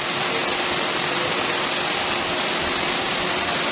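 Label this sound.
welding arc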